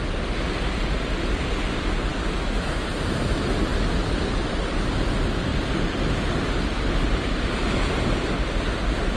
audresseles, meeresufer bei ebbe, brandungswind
am meeresufer bei ebbe, morgens, die wellenamplituden in rauschigen intervallen, dazu stetiger auflandiger wind
fieldrecordings international:
social ambiences, topographic fieldrecordings